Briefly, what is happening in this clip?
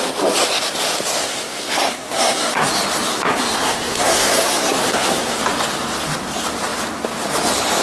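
A cloth curtain being hung on its rail: the fabric rustles and slides, with several light sharp clicks of the curtain hooks on the rail.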